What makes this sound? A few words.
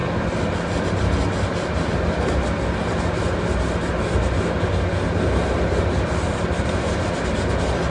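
charcoal drawing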